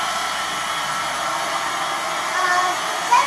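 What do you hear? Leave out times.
Small corded stick vacuum cleaner running steadily, its motor giving an even whirring hiss.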